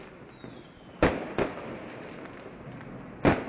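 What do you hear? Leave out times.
Fireworks and firecrackers going off in the street.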